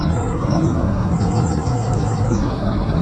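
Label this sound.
boat engine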